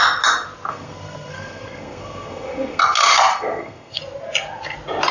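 Metal spoon knocking and scraping against a ceramic bowl while stirring ground corn flakes and bread crumbs together: a few short clinks, the loudest about two and a half seconds in, with lighter taps near the end.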